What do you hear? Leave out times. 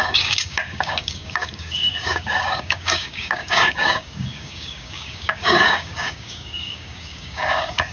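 Tomatoes being ground on a shil-nora, a flat stone grinding slab with a stone roller.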